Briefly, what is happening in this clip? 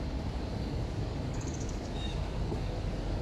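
Outdoor ambience: a steady low rumble.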